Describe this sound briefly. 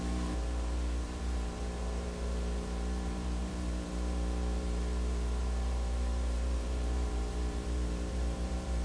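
Steady electrical mains hum with many evenly spaced overtones, over a constant hiss of line noise.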